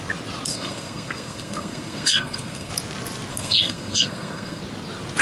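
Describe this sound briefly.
Wild birds chirping outdoors: scattered short, high calls.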